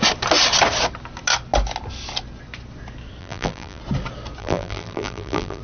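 Diecast car packaging being handled as the top piece of the box comes off: a burst of rubbing and scraping in the first second or so and a few more strokes shortly after, then scattered light clicks.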